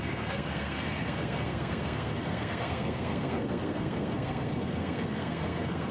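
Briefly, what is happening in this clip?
Loud, steady noise of riding a motorcycle: the engine running and wind rushing over the microphone.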